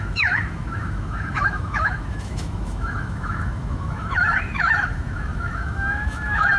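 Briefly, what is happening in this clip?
A flock of Eurasian tree sparrows chirping.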